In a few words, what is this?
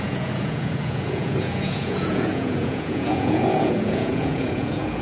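traffic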